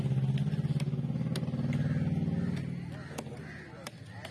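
A vehicle engine running close by, loudest for the first three seconds and then fading away. Over it, a few sharp knocks of a cleaver chopping fish on a wooden block.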